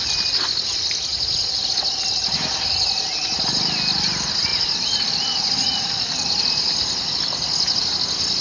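Night-time insect chorus: a steady, high-pitched pulsing trill of crickets, with a few faint short chirps in the middle.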